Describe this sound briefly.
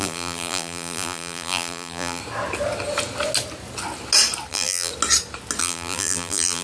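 Metal fork and spoon clinking and scraping against a glass bowl while instant noodles are twirled, in scattered sharp clicks.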